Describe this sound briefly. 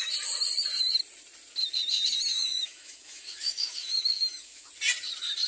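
Little egret nestlings begging.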